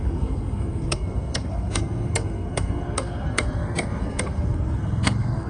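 Hand hammer striking at a steady pace, about two and a half blows a second, nine in a row and then one more after a short pause, each blow sharp with a brief ring. A low traffic rumble runs underneath.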